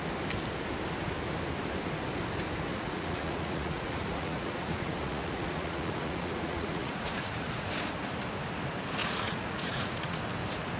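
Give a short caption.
Steady rushing of a river flowing fast over rapids.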